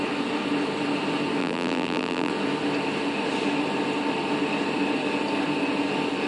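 Steady mechanical hum with a few held tones, from the reef aquarium's running equipment.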